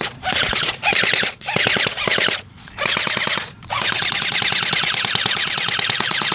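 Full-auto BB gun firing rapid bursts of shots, with its rate of fire turned up by an adjustment on the gun. Several short bursts come first, then one long burst of about three seconds near the end.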